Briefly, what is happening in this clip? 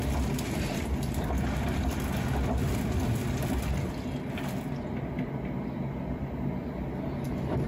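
Bosch front-loading washing machine taking in water.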